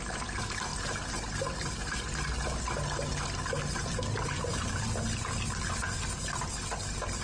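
Hot cream pouring in a thin, steady stream into a stainless steel pot of egg yolks, with a stirring utensil ticking lightly against the pot: the yolks are being tempered with the hot cream for egg liqueur.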